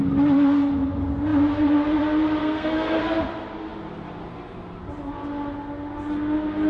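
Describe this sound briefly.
Porsche 997 GT3 rally car's flat-six engine approaching and passing, its note climbing and falling in steps through the gear changes.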